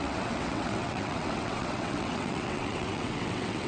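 River water rushing over rock ledges in white-water rapids: a steady, even rush with no breaks.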